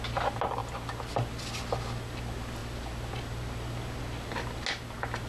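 Small clicks and taps of the reel's crosswind block and body parts being handled and pressed into place, a few scattered clicks and then a quick cluster of them near the end, over a steady low hum.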